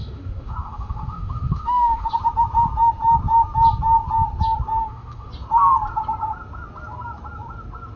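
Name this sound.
zebra dove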